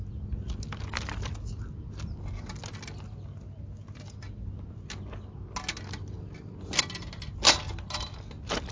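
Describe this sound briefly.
Rustling and scattered clicks of fishing gear being handled.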